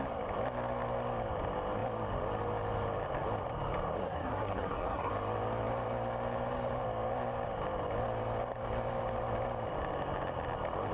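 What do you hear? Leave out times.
Off-road dirt bike engine running under way on a dirt trail, the revs rising and falling as it rides.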